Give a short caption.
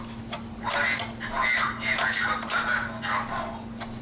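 Irregular metal clicks and light rattling as a nut is worked along a threaded steel rod to set the height of a puppy feeding stand, with some rustling between the clicks. A steady low hum runs underneath.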